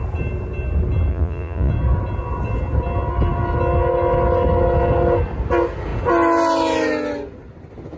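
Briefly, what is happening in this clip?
VIA Rail Siemens Venture passenger train sounding its multi-chime horn as it closes on a crossing.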